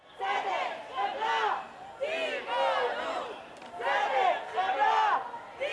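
Crowd of marchers chanting a slogan in unison in Hebrew, 'Justice! Compassion! Veganism!' (tzedek, chemla, tivonut), the phrase repeated about three times.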